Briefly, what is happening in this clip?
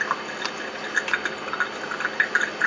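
A thin stream of coffee trickling steadily into a glass of milk, a fine, even patter of tiny drips and splashes.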